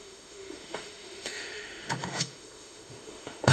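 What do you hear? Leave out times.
Scattered clicks and knocks of metal reloading tools and a shotshell being handled on a desk.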